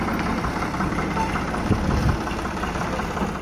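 Tractor diesel engine running steadily, with one short click a little over one and a half seconds in; the sound fades and drops out briefly near the end.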